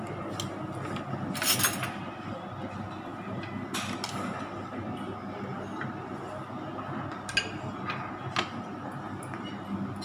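Spoons clinking and scraping against ceramic plates and bowls during a meal, with a few sharper clinks about one and a half, three and a half and seven and a half seconds in, over steady background noise.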